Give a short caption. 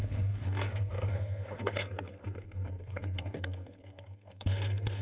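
Steady, loud low rumble of wind and road vibration on a seat-post-mounted camera of a moving bicycle, with a few small knocks.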